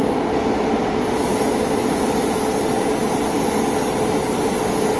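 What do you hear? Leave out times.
Small airbrush compressor running with a steady hum.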